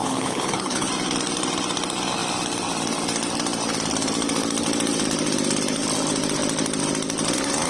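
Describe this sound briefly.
Small two-stroke engine of a straight-shaft brush cutter running.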